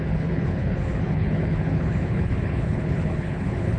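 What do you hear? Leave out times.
A large river towboat's diesel engines and propeller wash making a low, steady rumble, with a faint steady hum above it.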